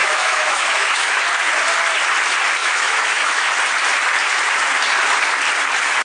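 Audience applauding steadily; it cuts off abruptly near the end.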